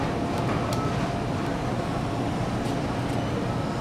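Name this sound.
stand mixer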